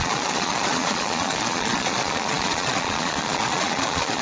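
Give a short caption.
Small rocky brook flowing over boulders and spilling down little cascades: a steady rush and splash of running water.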